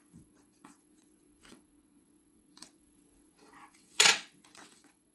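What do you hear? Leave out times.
Oracle cards being handled on a tabletop: scattered light taps, slides and flicks as cards are picked up and laid down.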